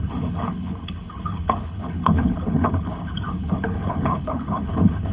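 Water lapping and splashing against the hulls of a Hobie 16 catamaran sailing slowly in light wind, with scattered small knocks and one sharp click about two seconds in.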